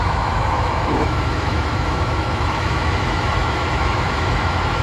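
Airsee GD3 nail dust collector's fan running steadily: a constant whooshing hum, with a faint high whine that comes in about a second in.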